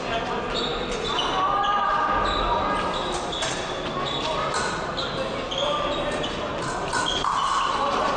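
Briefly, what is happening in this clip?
Fencing footwork on the piste: two épée fencers' shoes tapping, stamping and squeaking as they advance and retreat, a steady run of quick sharp steps, over a background of voices in a large hall.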